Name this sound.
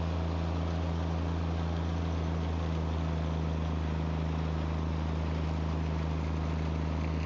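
tractor engine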